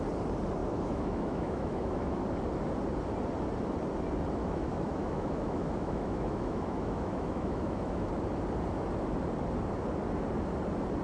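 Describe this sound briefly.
Fishing boat's outboard motor running steadily under way, a loud, even rush of engine and water noise.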